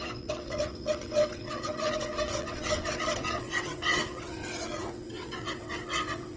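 Wire whisk scraping and rubbing around a pan in rapid repeated strokes, stirring a thin mixture of milk, cocoa and cornstarch water.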